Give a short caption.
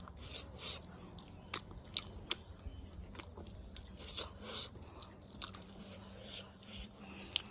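A person chewing and biting food close to the microphone: crunching bites of raw radish and mouthfuls of rice and vegetables eaten by hand, with many short mouth clicks.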